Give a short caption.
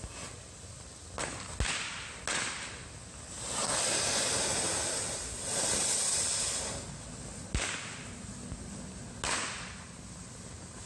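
Consumer fireworks going off on the ground: eight sharp bangs at uneven intervals.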